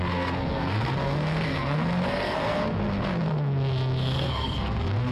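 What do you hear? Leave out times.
Car engine revving up and down while its tyres skid as a sedan drifts on asphalt.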